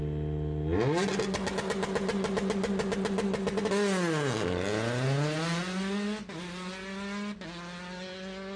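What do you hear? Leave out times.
Citroën DS3 R5 rally car's turbocharged four-cylinder engine idling steadily, its revs stepping up slightly along the way.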